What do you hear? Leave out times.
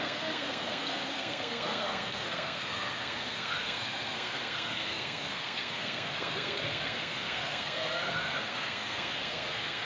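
Heavy rain falling steadily on a wet concrete yard, a constant hiss.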